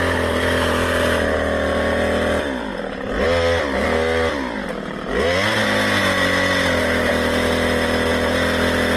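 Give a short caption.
Small gas chainsaw running and cutting branches, its engine speed dropping sharply several times under load and picking back up.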